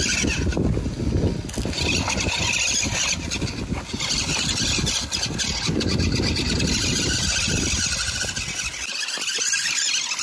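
Scale RC Land Rover Defender D90 crawler driving over dry cracked mud and grass: the small electric drivetrain whines while the tyres rumble and crunch over the ground. The low rumble stops about three-quarters of the way through, leaving only a thin high whine and hiss.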